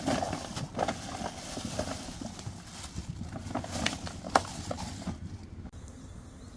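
Campfire of sticks crackling, with scattered sharp clicks and knocks. The sound is busiest for the first five seconds, with one sharp crack about four and a half seconds in, then settles quieter.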